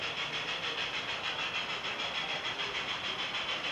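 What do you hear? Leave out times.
O scale model trains rolling on the layout track: a steady, rapid clicking rattle of wheels and running gear.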